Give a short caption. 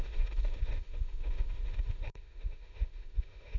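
Mountain bike riding fast down a dirt singletrack, heard from a camera on the rider: a steady low rumble of wind on the microphone, with the bike rattling and knocking over bumps the whole way.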